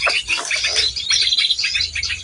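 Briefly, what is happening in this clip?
Dense, rapid chirping and trilling of many small birds, from a bird-call lure recording played to draw birds to glue-coated branches.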